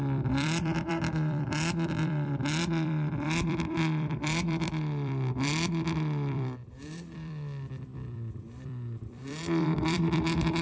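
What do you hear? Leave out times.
Maruti Suzuki Swift LXi's 1.2-litre four-cylinder petrol engine revved in repeated short blips through an aftermarket valvetronic exhaust with its valve open.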